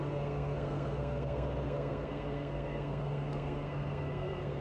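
Class 717 electric multiple unit approaching, a steady electric hum with a faint high whine over the noise of its wheels on the rails.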